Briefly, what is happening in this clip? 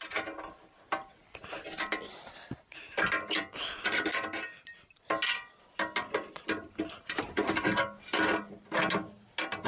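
Steel clinks, knocks and scrapes as a box blade's ripper spikes and their pins are handled and reset in their slotted holders. The metal taps come irregularly, some ringing briefly.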